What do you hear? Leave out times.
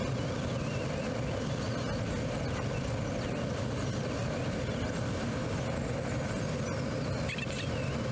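Steady rush of airflow around a Grob G103 Twin Astir glider in flight, with faint high whistling tones that wander up and down in pitch.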